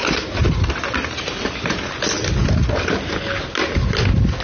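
Hands prying open and handling a small cardboard product box: irregular clicks and scrapes of the paperboard flaps, with a few dull bumps.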